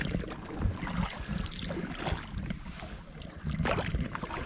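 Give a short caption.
Oars working an inflatable rowing boat, with irregular water splashes and knocks from the strokes, over a low rumble of wind on the microphone.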